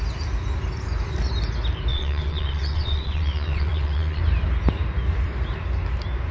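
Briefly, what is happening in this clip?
Small birds chirping, many short high calls scattered throughout, over a steady low rumble.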